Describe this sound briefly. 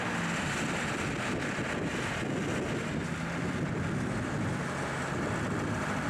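Mercedes-Benz Unimog diesel engines running under load off-road.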